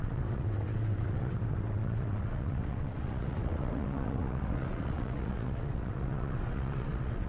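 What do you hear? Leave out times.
Motorcycle riding in city traffic: a steady, loud rush of engine, wind and road noise on an action camera's microphone.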